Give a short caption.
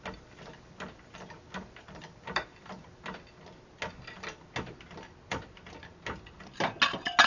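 Hydraulic floor jack being pumped to lift a van.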